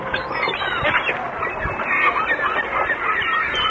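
A flock of gulls calling, many short overlapping cries.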